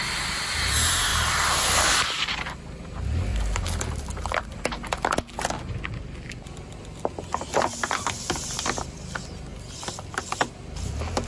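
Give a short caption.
Car tyre crushing an aerosol spray can.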